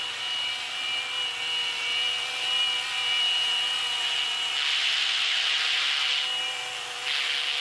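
Flywing-powered electric RC helicopter hovering: a steady multi-toned whine from its motors and spinning rotors, with a rushing noise that swells about four and a half seconds in and again near the end.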